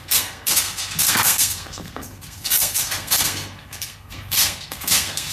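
Plastic packaging rustling and crinkling in a series of irregular short swishes as a clear plastic tub is handled and worked at to get it open.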